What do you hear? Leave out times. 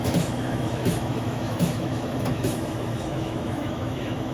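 Steady low machine hum of convenience-store equipment.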